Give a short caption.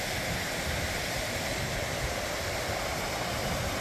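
Mountain river rushing steadily over rock cascades.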